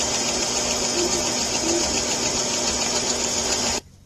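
Electric sewing machine running steadily as it stitches the curtain fabric's hem corners, cutting off suddenly near the end.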